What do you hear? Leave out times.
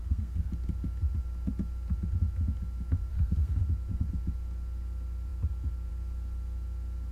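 Computer keyboard being typed on.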